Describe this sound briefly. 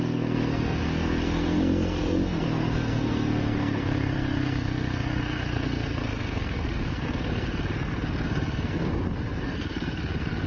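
Motocross motorcycle engines revving, their pitch rising and falling as the bikes ride.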